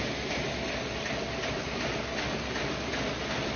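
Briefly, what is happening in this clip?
LSD 700B automatic high-speed paper bag making machine running: a steady mechanical din with a fast, even clatter that keeps up throughout.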